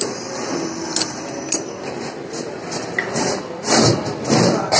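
Light metal clinks and scrapes from a Swaraj tractor engine's main bearing cap and its bearing shell as they are handled and set onto the crankshaft journal. There are a few sharp clicks in the first two seconds, then three louder rubbing scrapes near the end.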